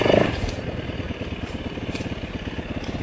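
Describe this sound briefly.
Motorcycle engine running while riding, a steady pulsing drone with three louder surges.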